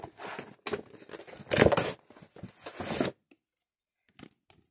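Trading-card packaging being handled: cardboard, paper inserts and foil card packs rustling and scraping in irregular bursts, loudest about two seconds in, stopping after about three seconds, followed by a few faint clicks.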